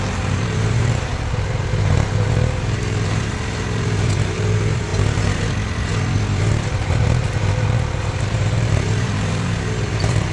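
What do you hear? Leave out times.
Diggit EM15 mini excavator's engine running steadily.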